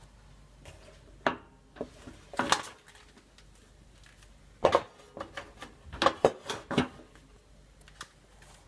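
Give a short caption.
Crockery, pots and pans clinking and knocking against each other and the wire racks of a fully loaded dishwasher as the load is handled. Scattered single knocks.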